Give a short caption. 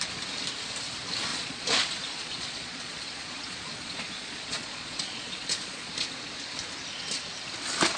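Wood fire burning in a clay stove, with scattered sharp crackles and pops over a steady hiss. Later comes rustling and knocking from handling leaves and a basket.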